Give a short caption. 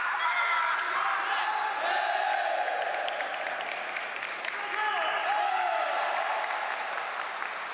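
Kendo fighters' kiai, long drawn-out shouted cries rising and falling almost without a break, echoing in a sports hall.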